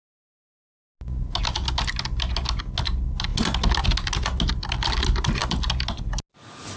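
Computer keyboard typing, rapid irregular key clicks, starting about one and a half seconds in and stopping shortly before the end.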